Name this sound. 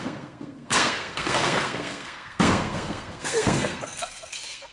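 thrown objects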